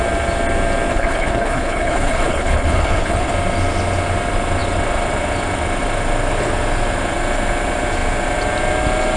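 A Chinese diesel parking heater's fan running just after start-up: a steady whine over a low rumble, edging up slightly in pitch near the end.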